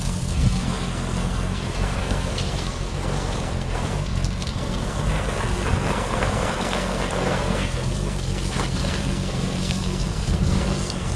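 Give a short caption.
Hose spraying a salt-neutralising rinse solution over a boat, a hissing spray that swells and eases as it moves, with an engine running steadily underneath as a low drone.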